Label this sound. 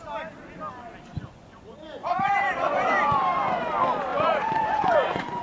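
shouting voices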